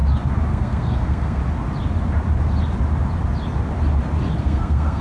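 Outdoor ambience: a steady low rumble with a faint, high, short bird chirp repeating a little more than once a second.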